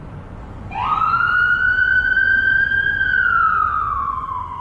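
Emergency vehicle siren wailing, starting about a second in: its pitch sweeps up quickly, holds high for a couple of seconds, then slowly falls.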